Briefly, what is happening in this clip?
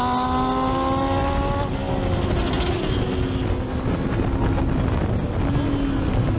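Race car engine heard from on board at high revs, over wind and road noise. It holds a steady pitch.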